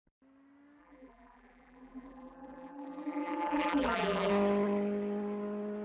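A car passing at speed. Its engine note swells for about four seconds, with a rushing hiss at its loudest, then drops in pitch as it goes by and carries on steady.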